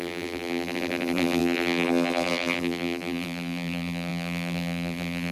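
A motor vehicle engine running, rising and then falling in pitch about two seconds in, then settling to a steady drone. A few sharp clicks near the end.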